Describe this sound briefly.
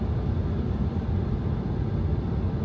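Steady cabin noise inside an Embraer 175 jet: an even low rumble with a hiss above it, unchanging throughout.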